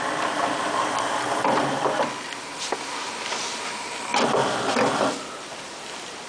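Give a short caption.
Sony CDP-C345 carousel CD changer's tray closing.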